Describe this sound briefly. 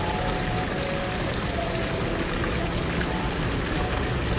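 Water from garden fountains splashing and trickling steadily into their basins.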